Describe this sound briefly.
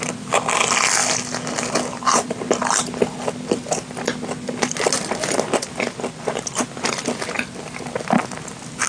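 Bites into deep-fried, breadcrumb-crusted curry bread: repeated crisp crunches of the fried crust with chewing in between.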